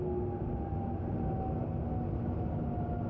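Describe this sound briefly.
Duewag B80D light rail car running, heard from on board: a steady low rumble of wheels on track with a whine from the drive. The whine holds steady.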